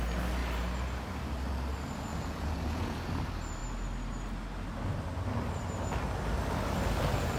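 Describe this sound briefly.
Cars passing on a cobbled street, their engine and tyre noise swelling and fading several times as each goes by.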